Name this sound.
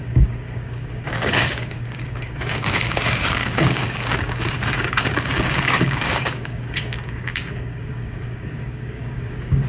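rustling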